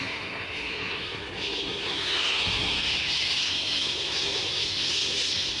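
A sustained rasping friction noise, like something being rubbed, that swells about one and a half seconds in and holds, with a soft low thump about two and a half seconds in.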